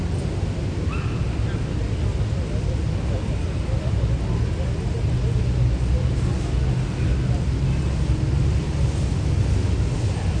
ambient city sounds filtering into the park in central London